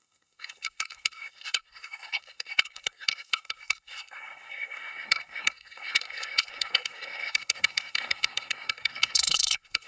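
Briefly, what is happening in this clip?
Underwater fishing camera being trolled through the water.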